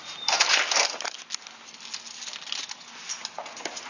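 A dog's metal chain collar and leash clinking and jingling as the dog moves, with a rustling burst about half a second in.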